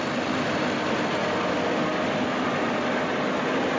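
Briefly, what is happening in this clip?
John Deere S790 combine harvesting corn with a 12-row corn head.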